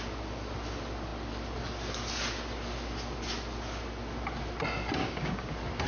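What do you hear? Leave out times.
Scattered soft scuffs and rustles.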